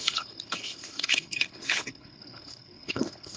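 Cardboard boxes and packing being handled: scattered rustles and light knocks. Under them runs a steady high-pitched insect trill.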